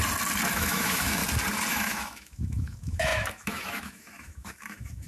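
A rush of liquid pouring and splashing into a large metal cooking pot, lasting about two and a half seconds, then a few low thumps.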